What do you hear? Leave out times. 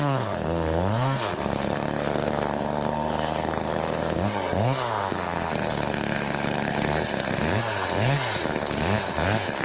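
1970s Jonsered two-stroke chainsaw cutting a stump down flush with the ground.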